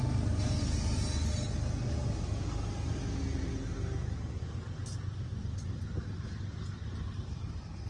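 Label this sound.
diesel locomotive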